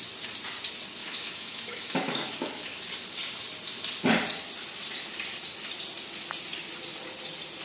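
Steady sizzle of beef patties frying in a pan beside a simmering pot of bean stew. A few brief knocks break in, the loudest about four seconds in.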